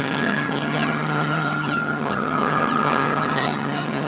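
Monster truck's supercharged V8 engine running steadily, its note changing about halfway through, with people talking nearby over it.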